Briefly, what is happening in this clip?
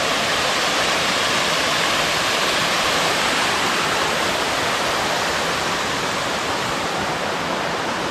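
Small waterfall cascading down a rock face into a pool: a steady rush of falling water.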